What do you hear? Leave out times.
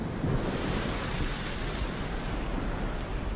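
Sea waves washing against a rocky shoreline, with wind buffeting the microphone as a steady low rumble.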